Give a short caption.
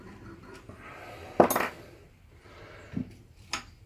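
Metal tools clinking and knocking against a Holden M20 four-speed gearbox case during a strip-down: about seven separate sharp clanks and taps.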